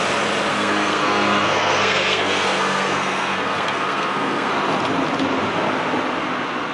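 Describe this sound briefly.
Motor scooter passing close and riding away, its engine noise fading steadily.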